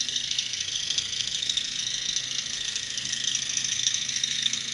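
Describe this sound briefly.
ESU LokSound micro V4.0 sound decoder in an HOm model RhB Tm 2/2 tractor, playing a small diesel engine's running sound through the model's tiny speaker.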